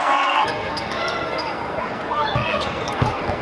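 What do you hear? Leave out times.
Live basketball game sound: a ball bouncing on a hardwood court amid many short knocks and high squeaks, with shouting players and crowd voices throughout.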